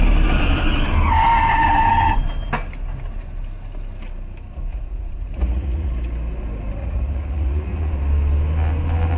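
Car's road and engine rumble heard from inside the cabin, with a high tire squeal of hard braking lasting about a second, beginning about one and a half seconds in. The rumble then falls away and comes back abruptly a few seconds later.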